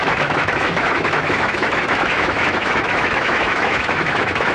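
Audience applauding steadily: many hands clapping in a dense, unbroken patter at an even, fairly loud level.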